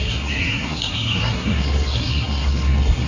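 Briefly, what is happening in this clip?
Songbirds chirping in a run of short repeated phrases over a steady low rumble.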